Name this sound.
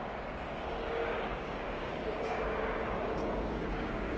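jet engine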